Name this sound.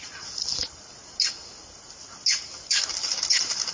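animal call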